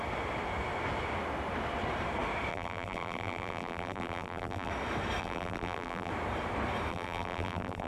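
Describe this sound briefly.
ETR 1000 Frecciarossa high-speed electric train rolling slowly out of the station, a steady rumble with irregular wheel clicks over the track joints.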